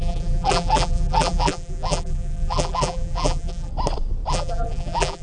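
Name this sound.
airsoft gun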